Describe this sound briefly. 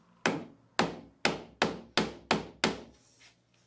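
A steel hammer head being fixed on its new wooden handle.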